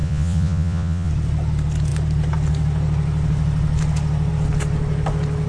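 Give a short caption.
An SUV engine idling close by, a steady low rumble.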